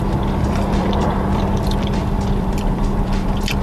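Someone chewing a sticky jalebi, with a couple of soft mouth clicks, over a steady low hum in a car cabin.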